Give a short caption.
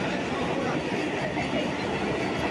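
Vande Bharat Express electric multiple-unit coaches running past close by along the platform: a steady rumble and clatter of wheels on the rails, with people talking nearby.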